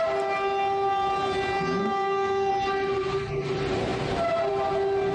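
Loud, sustained trumpet-like horn tones, several pitches held together as one chord, much like a multi-chime train horn. They break off briefly about three and a half seconds in and then resume. This is the so-called 'sky trumpet' sound of unexplained origin.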